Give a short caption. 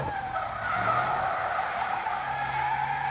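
A car's tyres squealing without a break as it spins donuts, the squeal wavering in pitch, over the engine held at high revs that drop and climb again a few times.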